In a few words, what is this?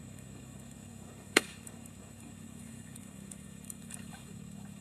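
knife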